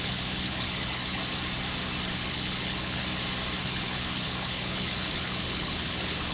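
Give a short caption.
P-51 Mustang's V-12 piston engine running steadily at cruise power, heard from inside the cockpit with a steady low hum and airflow rush over it.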